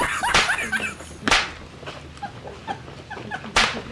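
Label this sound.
dog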